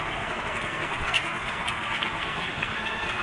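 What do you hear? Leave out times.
Royal Enfield Thunderbird's single-cylinder engine running under way, mixed with steady wind and road noise.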